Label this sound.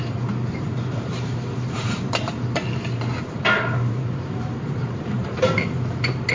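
pots and pans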